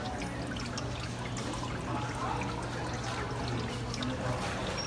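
Artificial rain inside a vintage Rolls-Royce sculpture: water sprinkling and trickling with scattered small drips, over a steady low hum.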